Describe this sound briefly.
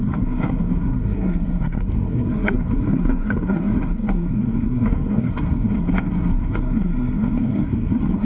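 Side-by-side UTV's engine running steadily on an off-road trail, its note shifting a few times as the throttle changes, with occasional sharp knocks.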